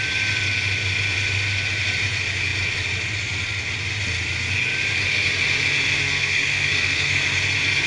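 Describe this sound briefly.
Polaris Indy two-stroke snowmobile running along a snow trail at speed: a steady engine and track noise whose pitch rises and falls gently as the throttle changes.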